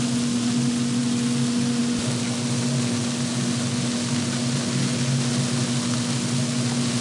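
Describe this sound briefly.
Steady machine hum in a kitchen with an even hiss over it.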